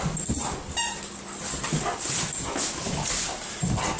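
Airedale terrier making soft whimpering sounds, a few short faint noises scattered through.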